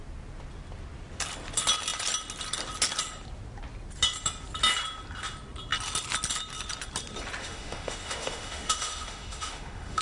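Keys jangling and clinking against each other and against a glass bowl as a hand rummages through them, in irregular clusters of sharp clinks with a short metallic ring.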